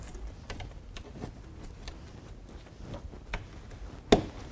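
Hands fitting a soft top's fabric and fasteners: scattered light clicks and fabric handling, with one sharp click about four seconds in as a snap is pressed shut.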